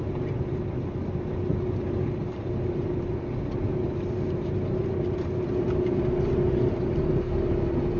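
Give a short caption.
Delivery lorry's diesel engine running with a steady drone as the truck crawls through deep standing water and mud.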